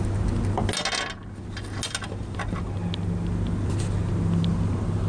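A small metal pond-yacht anchor clinking twice as it is handled and set down, about a second in and again a second later; the first clink rings briefly. A steady low hum sits underneath.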